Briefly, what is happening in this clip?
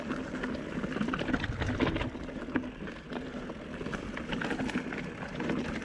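Specialized Turbo Levo e-mountain bike being ridden: tyre and rolling noise with a steady hum underneath.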